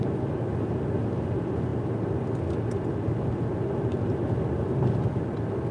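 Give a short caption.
Steady road and engine noise of a car driving at road speed, heard from inside the cabin: an even, low hum of tyres on asphalt.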